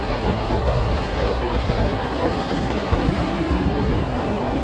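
The Prater's Liliputbahn miniature railway train running past, a steady rumble with wheel clatter.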